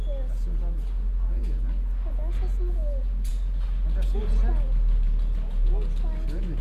grandpa and grandchild talking in front of a weapon store in a narrow cobble stone road
soundmap nrw - social ambiences and topographic field recordings
Lippstadt, Germany